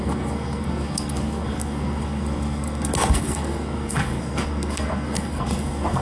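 Hands handling a cardboard booster box and card packs: scattered light clicks and taps, with a small cluster about three seconds in, over a low steady hum.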